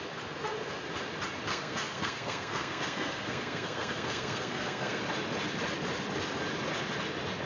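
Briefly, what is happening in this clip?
Tank cars of a long, heavy freight train rolling slowly past. Steel wheels rumble steadily on the rail, with runs of rhythmic clickety-clack as the trucks pass over rail joints.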